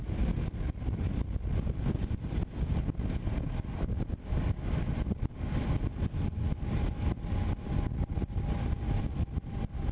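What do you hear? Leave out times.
Steady wind rush buffeting the microphone of a Honda CBR250R riding at cruising speed, with the bike's single-cylinder engine running underneath. There are no gear changes or revving.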